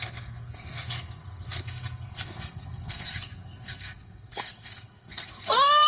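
Trampoline springs clinking and creaking in short, irregular clicks, roughly two a second, as a child bounces, over a low steady hum. Near the end a voice briefly cries out, rising and falling in pitch.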